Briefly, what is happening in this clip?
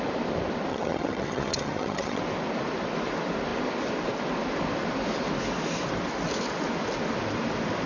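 Steady rushing of river water. A few sharp clicks of dry sticks being handled.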